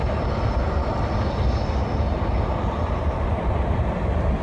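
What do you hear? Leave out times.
Freight train of old boxcars rolling along the rails while moving away: a steady low rumble.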